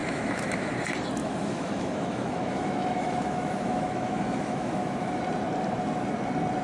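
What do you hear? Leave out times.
Steady low engine rumble of harbour vessels.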